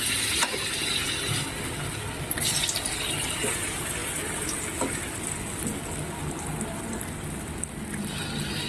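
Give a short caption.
Battered champadak pieces sizzling and bubbling as they deep-fry in hot oil in a wok, with a few short clicks.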